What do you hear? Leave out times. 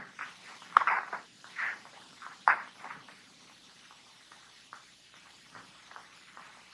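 Footsteps scuffing and crunching over rocky ground in an irregular series.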